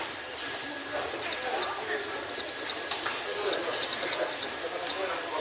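Chatter of a large crowd in a gymnasium, many voices overlapping, with a single sharp knock just at the start.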